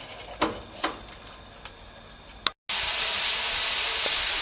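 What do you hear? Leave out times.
Steam hissing steadily and loudly from a small narrow-gauge steam tank locomotive, starting and stopping abruptly.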